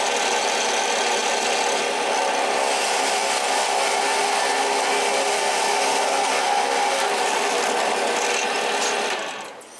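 Drill press running with its bit cutting into cedar to hollow out a recess: a steady motor hum under the rasp of the bit chewing wood. The sound falls away near the end.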